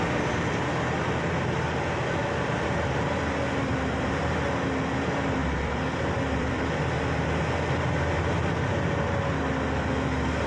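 Vehicle's engine and road noise heard from inside the cab while driving, a steady drone with a low hum.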